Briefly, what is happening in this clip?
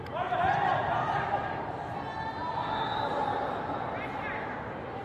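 Voices calling out across an indoor soccer field, with a few sharp knocks.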